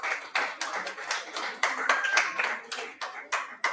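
A group of people clapping, with individual sharp claps standing out over a wash of applause; it stops suddenly near the end.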